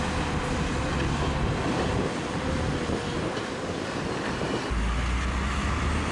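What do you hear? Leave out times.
Excavator diesel engine and hydraulics working under load, a steady mechanical din. The engine's low hum swells several times, with faint metallic clicks and squeals over it.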